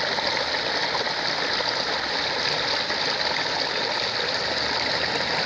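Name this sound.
stream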